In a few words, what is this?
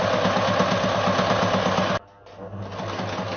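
sewing machine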